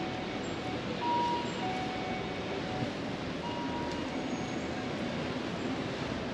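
Heavy rain falling on a city street and sidewalk: a steady hiss of rain mixed with traffic on the wet road.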